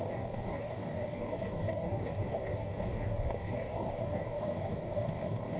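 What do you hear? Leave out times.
Muffled underwater sound of a koi pond picked up by a submerged camera: a steady low wash of moving water with a faint low hum.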